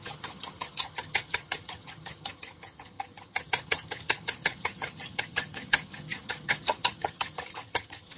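Fork beating raw eggs in a bowl: quick, even clicks of the fork striking the bowl's side, about five a second. A faint low hum runs underneath from about four seconds in.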